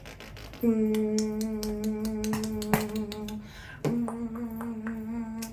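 A boy's voice holding two long, steady notes, the first starting about a second in and the second about four seconds in, over a run of sharp clicks.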